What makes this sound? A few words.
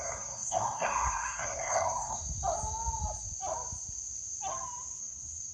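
beagle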